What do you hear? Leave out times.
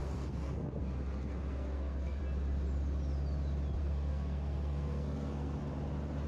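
Steady low rumble of road vehicles and traffic.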